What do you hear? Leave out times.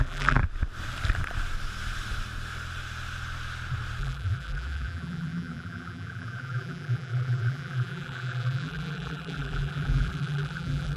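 Supercharged Rotax three-cylinder engine of a Sea-Doo RXP-X 260 jet ski under way.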